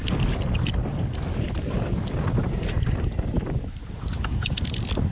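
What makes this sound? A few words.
wind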